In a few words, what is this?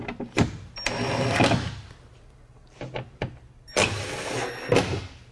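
cordless drill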